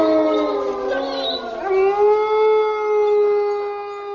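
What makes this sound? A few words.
dog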